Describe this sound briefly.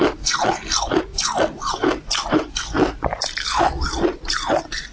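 Close-miked biting and crunching of a translucent candy disc, with rapid repeated crunches and chewing throughout.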